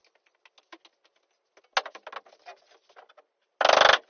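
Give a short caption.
Irregular knocks, clatters and scraping of hands-on framing work with wooden boards and tools.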